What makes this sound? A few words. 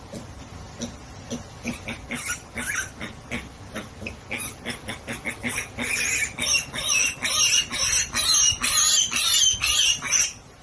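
pig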